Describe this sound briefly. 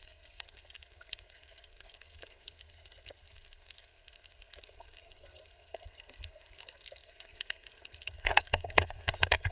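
Underwater sound heard through a submerged camera: water moving and gurgling around it, with a faint crackle throughout.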